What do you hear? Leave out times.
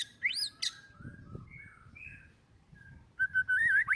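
White-rumped shama singing.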